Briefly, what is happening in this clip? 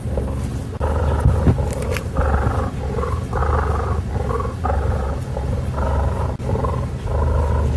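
An adult cheetah purring steadily and deeply, swelling and easing with each breath, as it is scratched through a chain-link fence. The purr is a sign of a contented cat.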